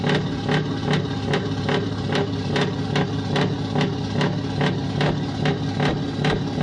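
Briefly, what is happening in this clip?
A large truck's diesel engine idling loudly and steadily.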